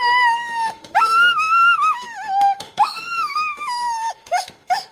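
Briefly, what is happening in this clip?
A husky yowling and whining in long, wavering calls.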